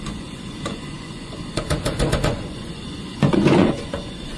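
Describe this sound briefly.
A slotted metal spatula clinking and scraping against a metal cooking pot while stirring fish boiling in foaming soda.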